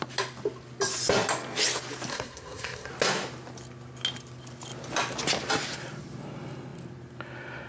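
Metal tools and parts clinking and knocking as they are handled during brake work: a series of sharp separate clinks, the loudest about one and three seconds in, thinning out over the last few seconds over a faint steady hum.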